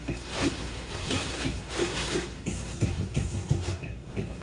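Clear plastic bag crinkling and rustling in irregular bursts as a backpack is pulled out of it.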